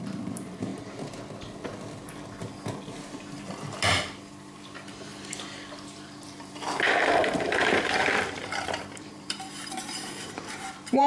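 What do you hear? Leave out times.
Kitchenware handled on a worktop: a stainless steel colander and a plastic mixing bowl knocked and set down, several sharp separate knocks spread through.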